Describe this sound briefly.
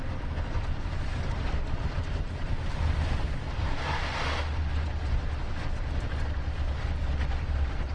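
Locomotive running along the track, heard from inside the cab.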